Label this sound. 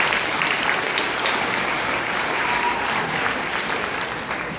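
applause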